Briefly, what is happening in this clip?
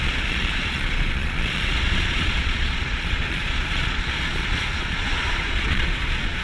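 Wind rushing over an action camera's microphone during paraglider flight.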